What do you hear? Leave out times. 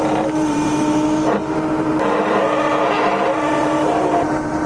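Volumetric concrete mixer truck running steadily.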